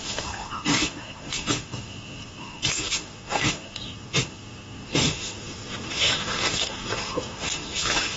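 Hands pulling fresh ginger rhizomes out of loose soil and breaking pieces off the clump: irregular sharp snaps and crackles with soft rustling between them.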